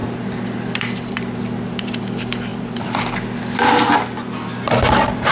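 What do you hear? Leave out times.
Cardboard packaging and a power cord being handled: short scrapes and rustles of a small box's flaps.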